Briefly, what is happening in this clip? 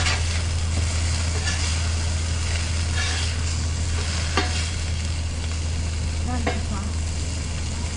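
Burger patties sizzling on a hot portable griddle.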